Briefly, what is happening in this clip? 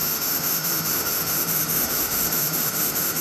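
Handheld air-cooled fiber laser welder running a wire-fed weld along an outside corner of 18-gauge stainless steel.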